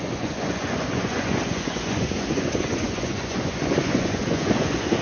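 Small surf waves breaking and washing in over shallow water on a sand beach, with wind rumbling on the microphone; the wash swells a little near the end.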